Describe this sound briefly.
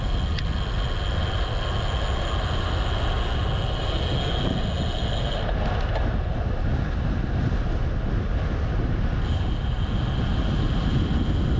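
Steady rush of wind over the microphone of a moving bicycle, with a thin high whine that cuts out and returns several times.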